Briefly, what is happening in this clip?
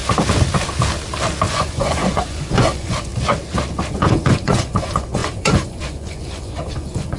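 Wooden spatula stirring and tossing sauce-coated small anchovies and garlic scapes in a nonstick pan.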